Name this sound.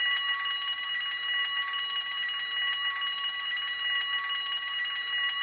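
bell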